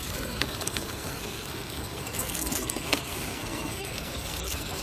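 Radio-controlled rock crawler creeping over rocks: a faint wavering whine from its electric motor and gears, with a few sharp clicks of tires and chassis on stone.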